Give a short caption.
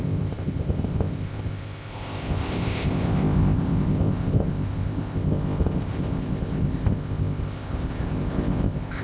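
Steady, noisy warehouse background rumble picked up on a moving hand-held phone.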